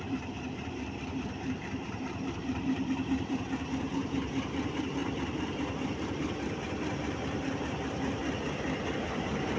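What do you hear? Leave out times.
Pakistan Railways HBU-20 diesel locomotive running slowly past at close range, its engine humming steadily.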